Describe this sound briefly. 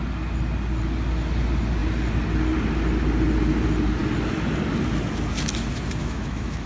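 A motor vehicle passing.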